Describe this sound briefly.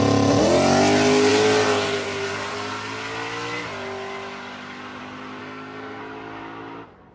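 Turbocharged 4.6-litre two-valve V8 of a New Edge Mustang GT drag car at high revs in several cut-together clips. First it climbs in pitch through the gears as it pulls away and fades.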